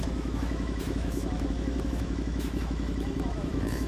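Sport motorcycle engine idling steadily, with other motorcycles running around it.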